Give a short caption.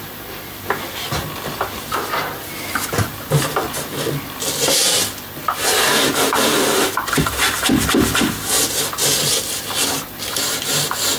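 Handling noise: gloved hands rubbing and shifting a Marshall JCM 900 amplifier head's cabinet.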